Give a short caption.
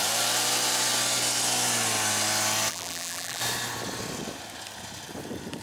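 Ski-Doo Skandic SUV 550 snowmobile's two-stroke engine idling.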